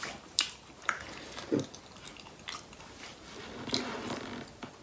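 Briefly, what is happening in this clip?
A person chewing, with irregular faint mouth clicks and smacks. The chewing is audible because of the chili heat of the food.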